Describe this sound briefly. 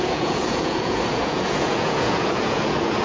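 New York City subway train on the IND Queens Boulevard Line running with a steady loud rumble, with some wheel squeal mixed in.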